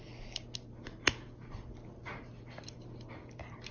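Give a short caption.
Plastic K'nex rods and connectors clicking and snapping together as they are handled and fitted by hand: sharp clicks at irregular intervals, over a faint steady low hum.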